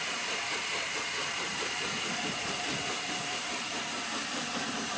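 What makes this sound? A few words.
steam locomotive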